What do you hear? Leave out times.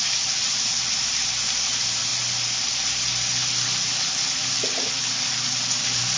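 Wet potato slices sizzling in hot tempered oil in a kadai, a steady loud hiss. The water still on the slices, just lifted from their soaking bowl, spits and steams in the oil.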